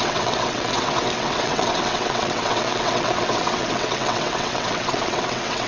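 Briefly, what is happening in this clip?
Small home espresso machine brewing into a mug: a steady hiss as coffee and steam spurt from the group head.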